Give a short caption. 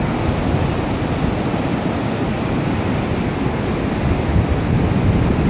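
Budhi Gandaki river rushing through white-water rapids, a steady noise of fast water, with wind buffeting the microphone now and then.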